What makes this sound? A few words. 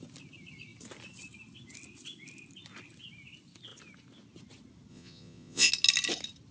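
water pouring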